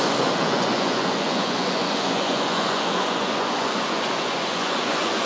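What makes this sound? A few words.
rain and traffic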